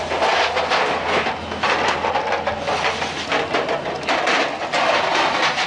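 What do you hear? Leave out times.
Stainless steel sheet pans of eggs clattering and scraping as they slide into the rack of a combi oven, in a run of sharp metal knocks.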